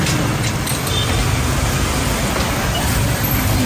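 Busy street traffic: a steady low rumble of car and motorbike engines running and passing close by.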